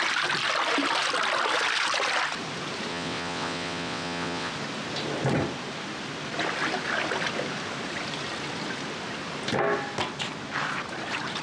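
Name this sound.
water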